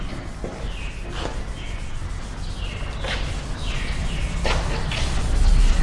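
A chalkboard duster wiping chalk off a chalkboard in repeated scraping strokes, about one a second.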